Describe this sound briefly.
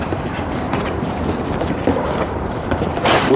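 Handling noises as a new panel air filter is taken out of its cardboard box: a few sharp clicks and knocks.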